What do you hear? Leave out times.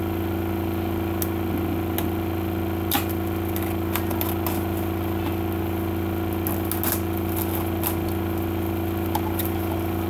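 Plastic wrap being peeled off a CD case: scattered faint crinkles and clicks.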